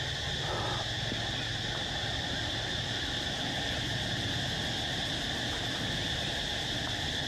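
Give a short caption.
Steady chorus of insects, an unbroken high-pitched buzz that holds at the same level throughout, with a low steady hum underneath.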